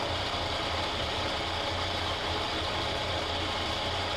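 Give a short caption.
Bridgeport-clone milling machine running steadily while drilling a hole in UHMW plastic, with a strong low hum and a high whine.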